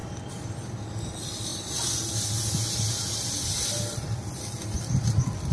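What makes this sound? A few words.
tandoor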